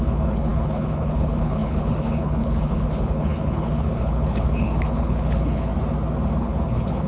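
Steady mechanical hum of a wall air-conditioning unit running, with a few faint clicks and smacks of chewing on chicken wings.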